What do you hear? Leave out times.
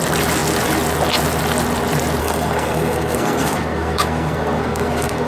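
Spatula working a puddle of hot, sticky amber sugar syrup on a candy-cooling table: soft wet smearing and scraping over a steady hiss.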